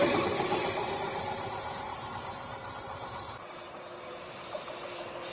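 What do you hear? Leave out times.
Electric passenger trains running past on the rails.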